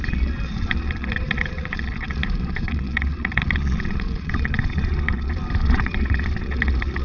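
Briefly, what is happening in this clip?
Inside a 4x4's cabin crawling over a rough dirt trail: a steady low drone of engine and tyres, with frequent rattles and knocks as the vehicle bounces over the ruts.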